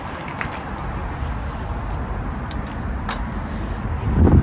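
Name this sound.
outdoor ambience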